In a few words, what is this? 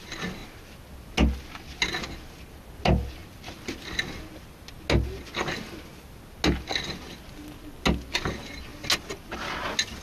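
hand tool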